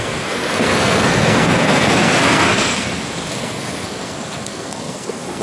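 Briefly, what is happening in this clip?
Ocean surf breaking and washing up a sandy beach.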